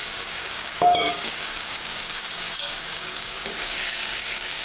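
Yogurt-marinated chicken pieces sizzling as they fry in hot oil and masala in a non-stick wok while being stirred with a spatula. A short clank of the spatula against the pan about a second in.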